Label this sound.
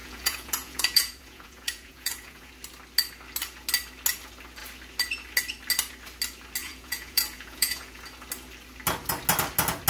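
spoon and bowl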